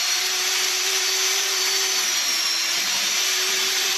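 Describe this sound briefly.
Electric diamond core drill running steadily, its water-fed core bit grinding through a plastered brick wall: a continuous motor whine over a gritty cutting noise.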